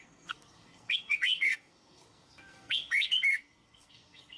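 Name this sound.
bulbul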